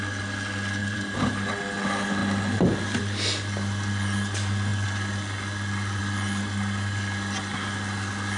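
Boilie dough mixer's motor running steadily with a low hum, its fingers turning through eggs and meal in the steel pot. A single sharp knock about two and a half seconds in.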